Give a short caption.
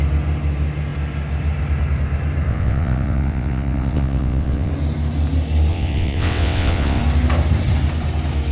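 CAT hydraulic excavator's diesel engine running steadily as it digs.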